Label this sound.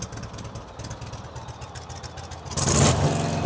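motorcycle engine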